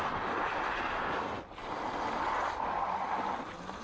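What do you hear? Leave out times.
Sur-Ron 72-volt electric go-kart under way.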